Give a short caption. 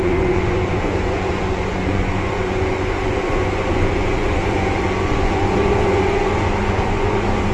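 Seibu 2000 series electric train heard from inside the car, its field-chopper-controlled DC traction motors and gearing whining in several tones that rise slowly in pitch as the train accelerates. Wheel and rail rumble grows steadily louder underneath.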